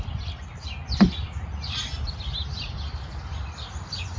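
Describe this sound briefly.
Many small birds chirping and twittering without pause, over a low rumble.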